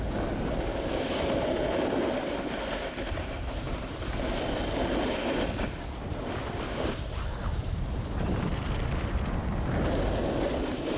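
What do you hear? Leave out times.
Heavy wind buffeting the microphone during a fast downhill run, with the hiss and scrape of edges carving on packed snow that swells and fades with each turn.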